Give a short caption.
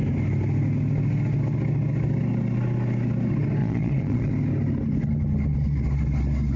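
Car engine idling.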